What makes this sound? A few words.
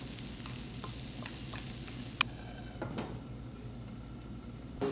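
frying pan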